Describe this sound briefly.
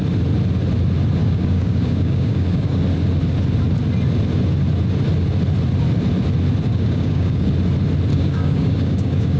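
Cabin noise of an Embraer E190 jet at takeoff thrust: its two GE CF34-10E turbofans and rushing air make a steady, deep rumble as the jet leaves the runway and climbs.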